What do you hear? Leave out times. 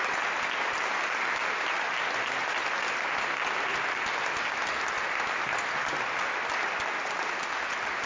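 Audience applauding: many hands clapping together.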